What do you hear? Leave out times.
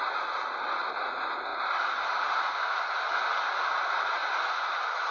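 Steady rushing jet noise of a Boeing 737 during its landing roll-out, thin and hissy with no deep rumble.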